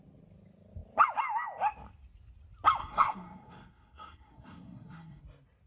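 A dog barking in two short bursts of high-pitched yaps, the first about a second in and the second about two and a half seconds in.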